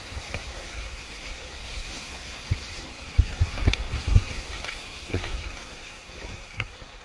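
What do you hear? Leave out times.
Water splashing and rushing around the wheels of a 4x4 driving through a shallow, rocky river, with irregular low thumps and knocks throughout.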